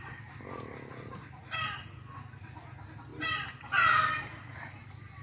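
Domestic fowl calling in a few short calls: one about two seconds in and two more close together around three and a half to four seconds in.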